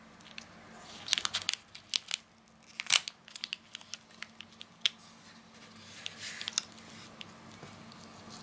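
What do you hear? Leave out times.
Foil sachet of bath powder crinkling and being torn open.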